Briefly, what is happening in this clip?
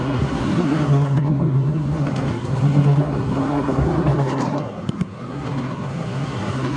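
CAT 330F hydraulic excavator's diesel engine and hydraulics working, the engine note rising and falling as the arm and bucket move.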